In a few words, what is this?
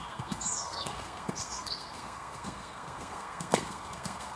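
horse hooves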